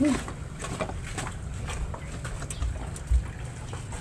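Rabbits moving about in a hutch while being stroked by hand: faint scattered clicks and rustles, with a few soft low thumps near the middle.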